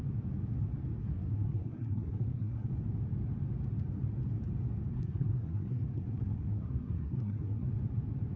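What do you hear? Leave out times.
Steady low rumble of a jet airliner in cruise, engine and airflow noise heard from inside the passenger cabin.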